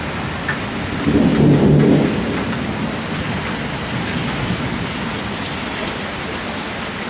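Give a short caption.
Steady rain from a thunderstorm, with low rumbles of thunder.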